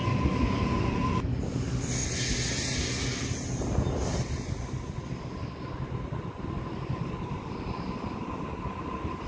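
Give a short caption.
Sydney Trains Waratah A-set electric double-deck train pulling out and running past.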